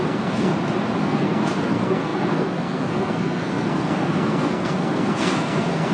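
Tornado wind passing overhead: a loud, continuous low rushing noise, steady throughout, with a few faint ticks of flying debris mixed in.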